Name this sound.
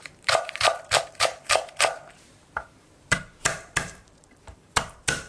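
kitchen sounds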